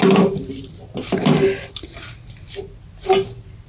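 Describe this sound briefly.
Fingers rubbing and pressing masala paste onto pieces of fish in a pan of spiced oil: soft, wet squelching and patting.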